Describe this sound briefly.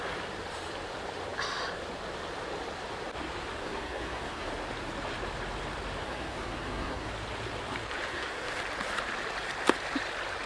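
Shallow rocky stream flowing steadily.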